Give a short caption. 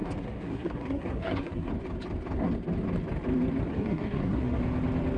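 Tractor engine running steadily as the tractor drives.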